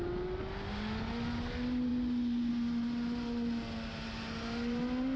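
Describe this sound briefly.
Kawasaki Z750's inline-four engine running through a carbon exhaust with the dB killer removed, heard from on the bike while riding. The engine note climbs and falls again and again as the throttle opens and closes through the bends.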